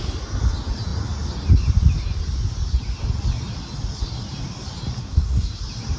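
Wind buffeting the microphone in irregular low gusts, over a faint steady background of insects and birds.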